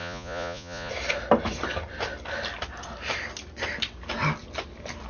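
Cutlery clinking and tapping against dishes in short, irregular clicks while pork-bone soup (gamja-tang) is eaten, with small eating noises between.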